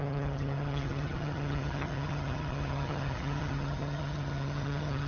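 Heavy rotator tow truck's diesel engine running steadily, a low, even drone.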